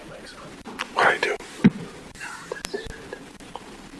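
A brief, faint whisper picked up by a desk microphone, followed by a single sharp click a little under two seconds in.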